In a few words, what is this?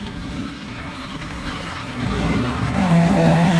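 vehicle engine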